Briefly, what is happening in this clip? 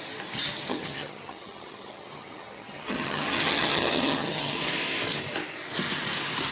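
Miele C3 canister vacuum cleaner running steadily.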